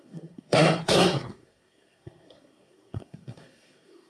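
Two sharp hand slaps on the bottom of an upturned stainless steel vessel, about a third of a second apart, to knock a baked cake loose onto the plate beneath. A few faint knocks follow.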